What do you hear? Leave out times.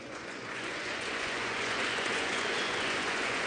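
The last strummed acoustic guitar chord dies away.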